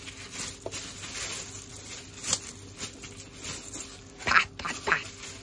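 Minced beef mixture squishing and a thin plastic food-handling glove crinkling as hands scoop and pat it into a hamburger patty, with irregular soft handling sounds and two louder squishes near the end.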